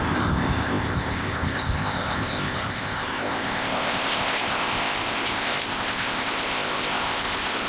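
Steady rushing noise of water: a flash-flood torrent pouring down a street, mixed with heavy rain.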